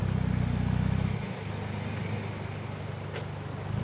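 4x4 pickup's engine running at low revs under light throttle as the truck is winched up a stream bank, louder for the first second and a half and again near the end, over the steady hiss of flowing water.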